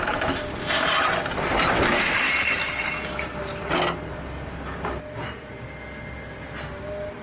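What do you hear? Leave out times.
Excavator with a demolition crusher attachment breaking away a concrete loading ramp. The engine and hydraulics run with a steady hum and a faint whine.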